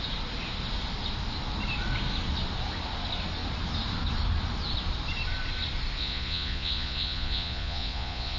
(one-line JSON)
{"title": "桃源國小, Puli Township - Next to the stream", "date": "2015-04-29 08:15:00", "description": "Dogs barking, Traffic Sound, Birdsong, Next to the stream", "latitude": "23.94", "longitude": "120.93", "altitude": "474", "timezone": "Asia/Taipei"}